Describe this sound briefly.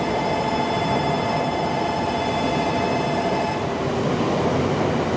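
700 series Shinkansen pulling into the platform, its cars rushing past with a dense, steady rolling noise as it slows.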